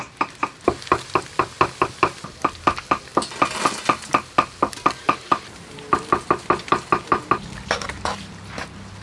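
Knife chopping rapidly on a cutting board: a steady run of sharp strikes, about five a second, each with a short metallic ring. The chopping stops a little before the end.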